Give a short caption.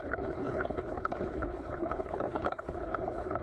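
Mountain bike rolling fast down a rough dirt track: steady wind rush and tyre rumble on the handlebar-mounted camera, with frequent rattling clicks as the bike goes over bumps.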